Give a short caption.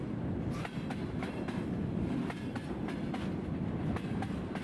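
Railway tank cars of a freight train rolling past close by: a steady loud rumble with the wheels clattering over the rail joints in repeated clicks.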